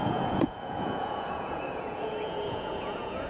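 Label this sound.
cricket bat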